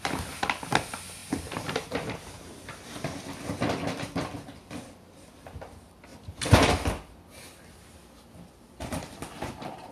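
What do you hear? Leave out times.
Paper shopping bag rustling and crinkling in irregular bursts as a cat moves and paws about inside it, with sharp knocks against the paper and one heavier thump late on.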